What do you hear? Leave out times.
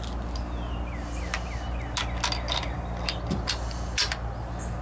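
Scattered sharp metallic clicks and clacks as 7.92×57mm Mauser cartridges are pressed one at a time down into the internal magazine of a Karabiner 98k rifle through its open bolt, over a steady low background hum.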